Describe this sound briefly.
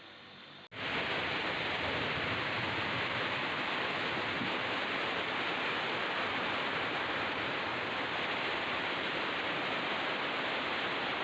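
Heavy rain pouring down.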